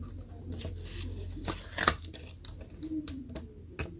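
Plastic pieces of a Klikbot toy figure being handled and fitted together: a scatter of light clicks and knocks, the sharpest about two seconds in and again near the end, over a low steady hum.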